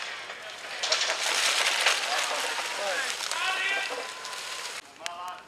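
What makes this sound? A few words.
hiss, campfire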